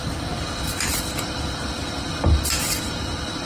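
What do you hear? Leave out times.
Light, irregular taps and clicks from a stainless steel flour sifter, tapped by hand over a glass bowl to shake whole wheat flour through.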